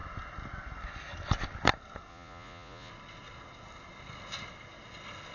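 Tractor-mounted forestry mulcher at work, its drum and the tractor's engine running with a steady whine and a low rumble. Two sharp loud cracks come in quick succession about one and a half seconds in, with a fainter one later.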